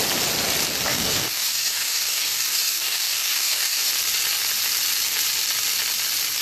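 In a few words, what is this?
frying fish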